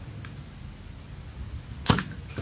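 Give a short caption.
A hand handling a small plastic tub of green slime and poking a finger into the slime.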